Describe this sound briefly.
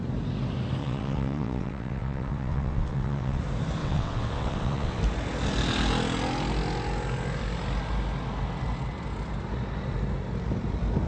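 Motorcycle engines and road traffic running at low speed close by, over a steady low rumble of wind on the microphone, with shifting engine pitch.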